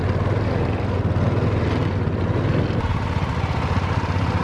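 Bamboo train's small petrol engine running steadily as the platform rolls along the rails, with a constant rattle from the wheels and deck on the track.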